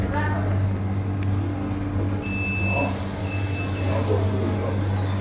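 Cabin sound of a standing EN57 electric train: a steady low electrical hum under indistinct voices. About halfway through come two short high beeps over a hiss that fades away.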